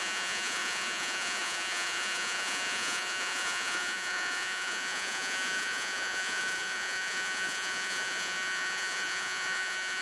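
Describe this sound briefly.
Model plane's motor and propeller running steadily with a whine, heard from on board over a rush of wind noise.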